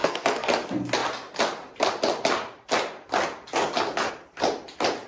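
A small audience clapping, the separate claps coming at a steady pace of about four a second.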